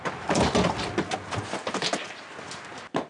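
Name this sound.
clatter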